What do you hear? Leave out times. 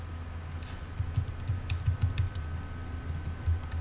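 Typing on a computer keyboard.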